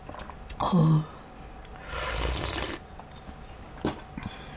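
A person drinking soup straight from a bowl. About a second in comes a short vocal 'ahh' that falls in pitch, then a breathy rush of air around the middle, with a couple of light clicks of the bowl and utensils.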